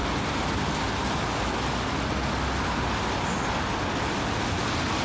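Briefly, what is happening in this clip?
Steady hiss of street traffic.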